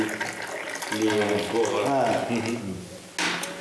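Tea poured from a teapot held high, falling in a thin stream into small glasses and splashing, poured from that height so that it froths. A single sharp clink about three and a half seconds in.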